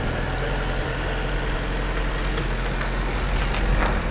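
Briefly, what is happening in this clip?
Tofaş Doğan SL's four-cylinder petrol engine running steadily at idle.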